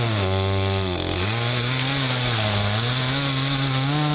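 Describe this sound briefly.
Echo CS-310 two-stroke chainsaw running steadily at low speed.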